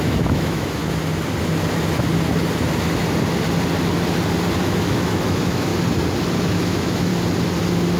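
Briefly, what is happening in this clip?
Motorboat engine running steadily at speed with a constant low hum, over the rush of the churning wake and wind buffeting the microphone.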